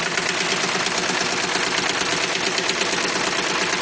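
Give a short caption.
High-speed brush tufting machine running, its head punching bristle tufts into plastic brush blocks in a rapid, steady mechanical clatter.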